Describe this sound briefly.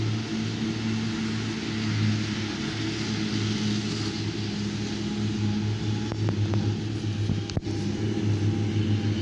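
Tractor engine running steadily at working speed during haylage making.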